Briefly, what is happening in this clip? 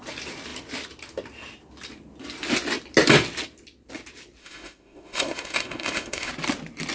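Baking paper rustling and crinkling in uneven bursts as it is handled and peeled off a freshly baked cornbread.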